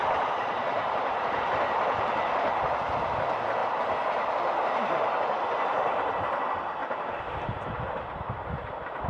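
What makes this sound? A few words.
train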